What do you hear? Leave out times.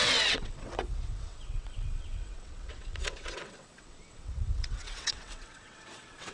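Porter-Cable 20V cordless drill driving screws into a plastic tail light lens.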